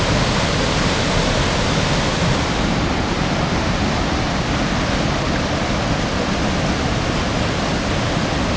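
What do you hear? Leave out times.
Athabasca Falls, the Athabasca River plunging into its gorge, heard up close: a loud, steady, unbroken rush of falling and churning water.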